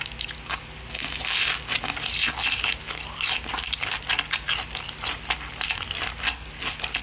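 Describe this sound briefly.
Crunching and chewing of crispy fried food.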